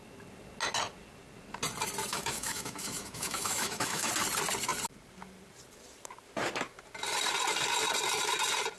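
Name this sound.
whisk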